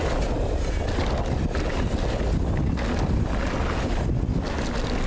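Wind buffeting the microphone as a downhill mountain bike runs fast down a dusty gravel track, with the tyres rolling over dirt and rocks and the bike rattling and knocking over the rough ground.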